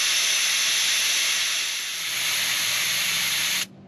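Air hissing out of a 4WD tyre through an ARB tyre deflator as the tyre is aired down from about 40 psi toward 24 psi. The steady hiss cuts off suddenly near the end.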